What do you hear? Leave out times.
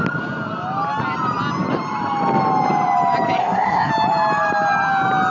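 Several emergency vehicle sirens from a fire truck and its police escort sounding together.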